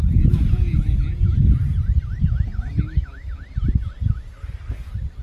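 Uneven low rumbling noise, with a faint siren wailing rapidly up and down, about three sweeps a second, through the first half. A few short high chirps like a bird's come near the end.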